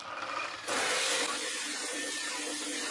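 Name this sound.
angle grinder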